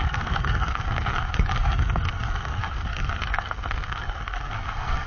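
A snowboard riding through deep powder snow: a steady hiss with many small crackles, over a low wind rumble on the microphone.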